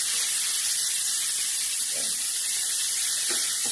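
Onions, garlic and sliced tomatoes sizzling steadily in hot oil in a frying pan while being sautéed.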